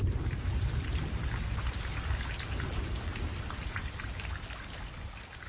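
Heavy rain with a low rumble of thunder, loudest at the start and fading out steadily toward the end.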